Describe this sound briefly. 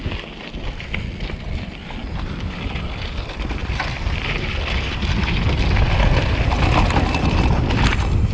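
Downhill mountain bike descending dry dirt and rock: the tyres roll and rattle over the ground and wind buffets the camera microphone, growing louder as the bike gathers speed.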